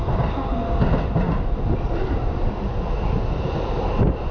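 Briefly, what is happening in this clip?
Electric commuter train running, heard from inside the carriage: a steady rumble of wheels on the track with a few faint steady tones over it.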